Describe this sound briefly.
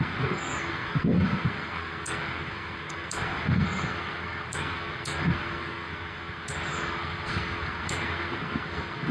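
Computer mouse clicking, about a dozen sharp clicks at irregular intervals.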